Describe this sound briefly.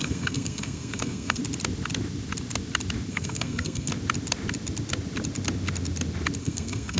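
Computer mouse clicking rapidly and irregularly, dozens of small sharp clicks as faces are selected one after another, over a faint low hum.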